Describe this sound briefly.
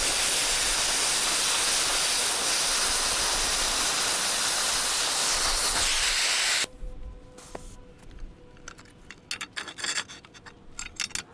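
Oxyacetylene cutting torch hissing steadily as it cuts through steel plate.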